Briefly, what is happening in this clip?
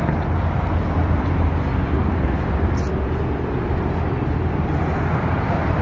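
Steady street traffic noise: an even wash of road vehicles with a low hum underneath.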